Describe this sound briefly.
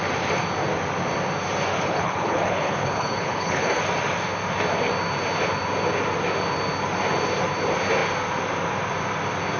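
Bosch BGS21X320 bagless canister vacuum cleaner running steadily with a constant high motor whine. The suction noise swells slightly as the floor nozzle is pushed back and forth over the hard floor.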